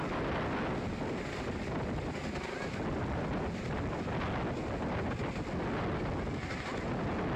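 Light helicopter flying low overhead and climbing away, its rotor and turbine noise a loud, steady rush, with wind buffeting the microphone.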